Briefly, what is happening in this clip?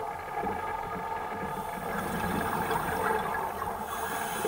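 A scuba diver breathing through a regulator, heard underwater.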